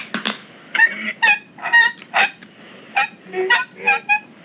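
A few quick squirts of a hand oil can, then a man's muffled, halting mumbling: short nasal 'mm-mm' hums broken into separate bits, as a rusted tin man tries to move his stiff jaw and talk again.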